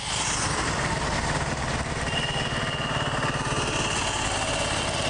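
Vehicle engine running steadily with a dense low rumble, heard from a vehicle moving along a busy road. A horn beeps briefly at the very start.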